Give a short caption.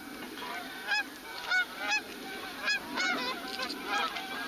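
A flock of geese honking: many short calls overlapping and repeating throughout.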